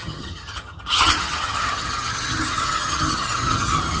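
Plastic toy car's gears rasping in two quick strokes, then whirring steadily as the car runs along a tiled floor, the whir slowly falling in pitch.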